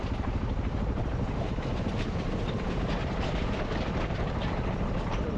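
A 650 dual-sport motorcycle's engine running under a steady clatter of rattles and knocks as the bike rides over large, loose rock.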